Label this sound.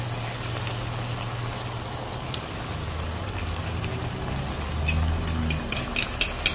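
frying pan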